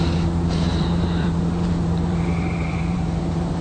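A steady low mechanical hum with a constant pitch, with a faint, brief high tone a little past halfway.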